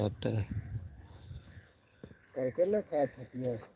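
Crows cawing, a run of about four caws, about three a second, in the second half.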